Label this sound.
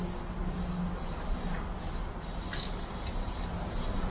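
spray can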